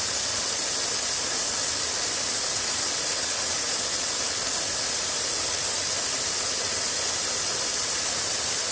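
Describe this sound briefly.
Home-built gas turbine made from a turbocharger, running steadily with a loud, high-pitched jet hiss.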